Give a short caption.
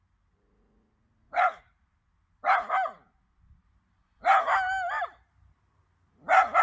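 Chinese crested dog crowing like a rooster.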